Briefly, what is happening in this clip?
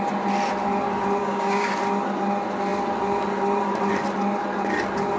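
Coal briquette extruder press running steadily with an even, constant hum.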